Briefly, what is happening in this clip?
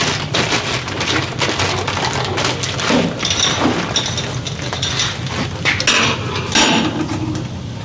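Small metal parts of a new sway bar end link kit, its washers, bolt and sleeve, clinking and rattling as they are handled and unpacked, with rustling packaging and a few sharp clicks.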